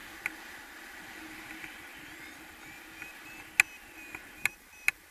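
Steady rush of airflow over the camera microphone during paraglider flight, with a few sharp clicks in the second half.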